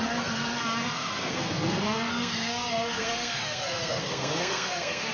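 Two-stroke chainsaw engine revving up and down several times, its pitch dipping and climbing again about two seconds in and once more near the end.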